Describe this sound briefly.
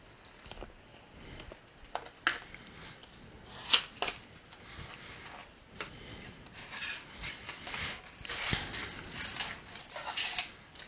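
A cardboard trading-card blaster box being torn open and its foil-wrapped card packs pulled out: a few sharp cardboard snaps and tears.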